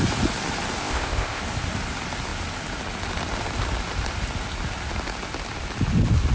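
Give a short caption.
Heavy rain pouring steadily onto a flooded street.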